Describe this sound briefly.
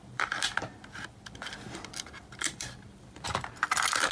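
Scattered small clicks, taps and scrapes of a Sony Walkman cassette player's opened case and tape mechanism being handled during a drive-belt replacement.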